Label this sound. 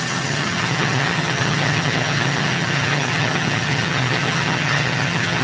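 metal lathe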